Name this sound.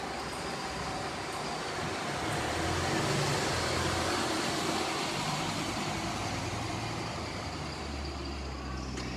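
train, bus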